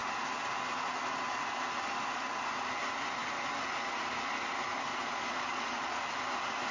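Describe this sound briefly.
Hand-held hair dryer blowing steadily, a rush of air with a steady whine, aimed at a canvas to melt crayon wax.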